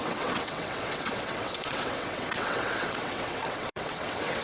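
A small songbird repeating a short rising-and-falling phrase about twice a second, with soft footsteps on a dirt forest trail. The sound drops out for an instant about three and a half seconds in.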